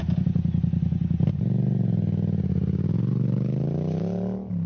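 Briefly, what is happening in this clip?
Yamaha MT-07 parallel-twin engine running through an aftermarket Arashi exhaust. It starts with uneven, lumpy firing pulses.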